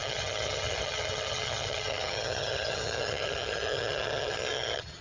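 Sony ICF-C492 clock radio's speaker hissing with static between stations as the dial is tuned. About five seconds in there is a click, and the hiss drops to a quieter level.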